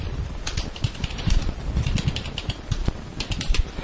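Computer keyboard being typed on: quick, irregular keystrokes in short clusters as a few short words and line breaks are entered.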